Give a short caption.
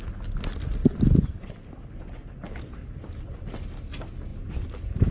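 Footsteps on a concrete walkway, with irregular thuds and knocks from the phone and clothing being handled.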